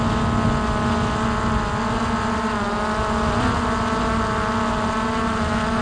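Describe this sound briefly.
Hubsan H109S X4 quadcopter's motors and propellers buzzing steadily as it hovers, heard close up through the drone's own camera; the pitch of the buzz shifts a little now and then as the motors adjust.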